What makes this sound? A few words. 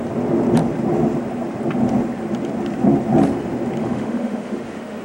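thunder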